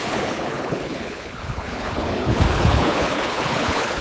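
Small waves breaking and washing up a sand beach, the surf swelling louder about halfway through, with wind buffeting the microphone.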